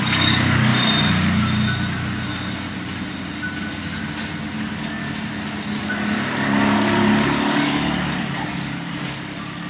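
Steady rain, with two motor vehicles passing by on the wet road, one about half a second in and another around six and a half seconds in, each rising and then fading.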